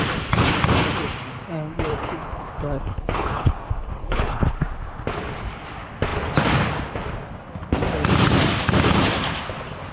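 Gunfire in a firefight: repeated loud shots, some in quick pairs and others a second or more apart, each with a long echoing tail, with voices calling out between them.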